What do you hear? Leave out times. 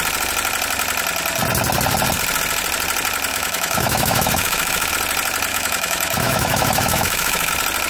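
Enjomor 6cc petrol hit-and-miss model engine running on its own.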